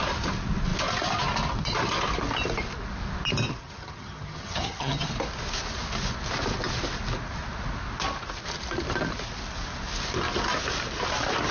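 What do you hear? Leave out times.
Rummaging in black plastic rubbish bags: plastic rustling, with empty aluminium cans and bottles clinking and clattering against each other as they are sorted into a bin of cans, in a busy run of sharp knocks.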